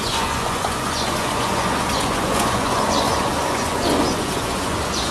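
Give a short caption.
Ambient nature recording of birds chirping: many short, falling chirps come at irregular intervals over a steady low hum and hiss.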